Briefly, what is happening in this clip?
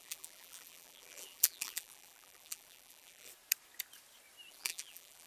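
Close-up eating sounds: irregular wet chewing and mouth clicks as a person eats mouthfuls of stir-fried shrimp and green onion.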